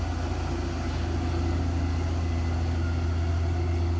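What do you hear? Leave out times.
Diesel engine of a laden Mitsubishi Fuso truck pulling steadily up a steep grade.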